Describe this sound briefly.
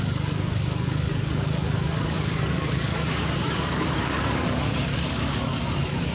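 Steady outdoor background noise: a constant low rumble with an even high hiss above it, no distinct events.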